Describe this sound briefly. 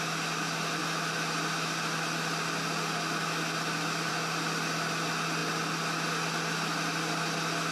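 Heat gun running steadily at a medium setting, its fan blowing hot air onto a small surface-mount chip to melt the solder balls and solder it to the board. A steady rush of air with a constant motor hum underneath.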